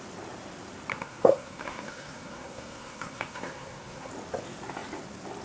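Garlic cloves sizzling softly in hot sesame oil in a clay pot, with scattered light knocks and scrapes as a wooden slotted spoon scoops them out; one sharper knock about one and a half seconds in.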